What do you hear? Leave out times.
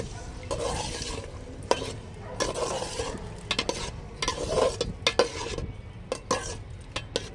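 Potato chunks sizzling as they fry in hot oil in an aluminium pot, while a metal spoon stirs them, with repeated irregular scrapes and clinks against the pot.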